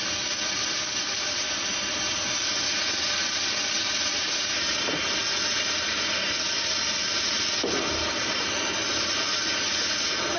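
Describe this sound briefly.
Gas torch flame hissing steadily as it heats metal on the truck's rear axle.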